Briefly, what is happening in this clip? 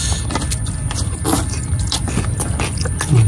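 Close-miked eating of ketoprak: chewing and small mouth sounds, with a spoon and fork clicking and scraping in the food on its paper wrapping.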